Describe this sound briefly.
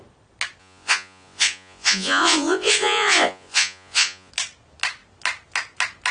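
Repeated sharp taps of a stick against a paint-loaded paintbrush, flicking spatters of white paint.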